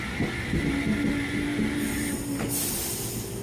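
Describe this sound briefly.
NSW TrainLink H set (Oscar) double-deck electric train slowing along the platform as it arrives.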